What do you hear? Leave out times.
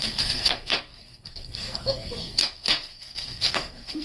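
Bubble wrap popping under a toddler's stockinged feet: about seven sharp single pops spread out, two of them in quick pairs, with the plastic crinkling in between.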